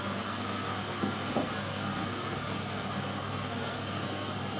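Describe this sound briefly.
Metal lathe running with a steady hum while turning a threaded part.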